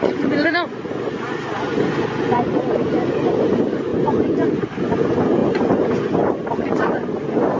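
Wind buffeting the microphone of a moving motorbike, a loud steady low rumble mixed with the bike's running noise as it rides along a dirt track.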